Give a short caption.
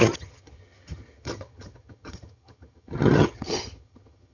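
Knife slitting the tape on a cardboard shipping box in a few short scraping strokes.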